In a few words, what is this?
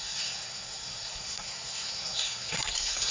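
horse hooves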